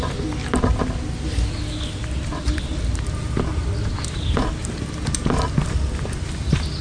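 Hands pressing and patting a raw chicken piece into a bowl of flour: soft, irregular thumps and pats, about seven of them, over a low steady background rumble.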